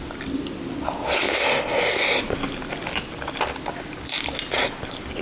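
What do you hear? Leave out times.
Close-miked mouth sounds of a person eating rice and curry by hand.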